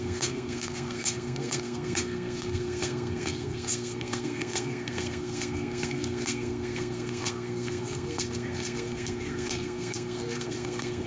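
Trading cards (2019 Topps NXT wrestling cards) being flipped through one at a time in the hands. Each card gives a sharp little tick as it is pulled off the stack, at irregular intervals, over a steady low hum.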